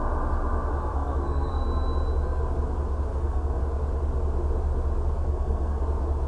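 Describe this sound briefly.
Steady low rumble of an MBTA commuter train of bilevel coaches slowing to a stand, heard from inside a stopped vehicle.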